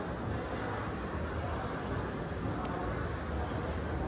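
Steady background noise of a busy indoor food hall, heavy in low rumble, with a single faint click about three seconds in.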